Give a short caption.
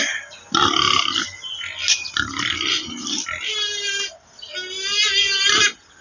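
A steel shovel chopping and scraping into damp soil.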